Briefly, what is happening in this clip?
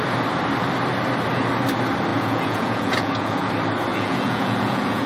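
Steady engine hum and tyre-on-road noise inside a car's cabin, cruising at an even speed, with a few faint clicks.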